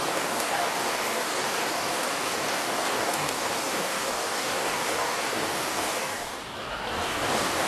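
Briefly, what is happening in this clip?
Steady rushing of water filling the forest.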